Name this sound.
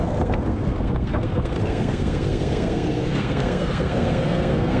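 dirt bike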